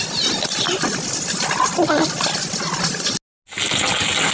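Fish frying in hot oil in a kadai: a steady sizzling hiss that starts after a brief dropout about three and a half seconds in and grows louder. Before it there is only quiet background noise with a click and a faint short call.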